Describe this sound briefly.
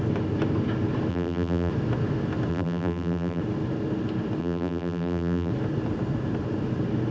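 Steady low rumble and constant hum of a car ferry under way, with wind and sea noise over the bow deck and a few faint ticks.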